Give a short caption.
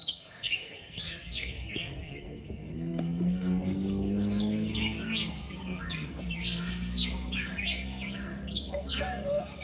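Birds chirping repeatedly, many short calls one after another.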